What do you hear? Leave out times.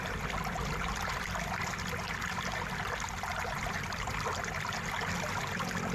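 Fast-forwarded sound of a screwdriver undoing the screws on a plastic laptop bottom case, with handling of the case: a dense, continuous crackle of small clicks and scrapes. It starts and stops abruptly.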